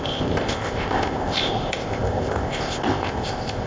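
Tennis rally on a hard court: a racket strikes the ball sharply about two and a half seconds in, with a fainter hit or footfall earlier, short shoe squeaks and footsteps on the court surface, and faint voices behind.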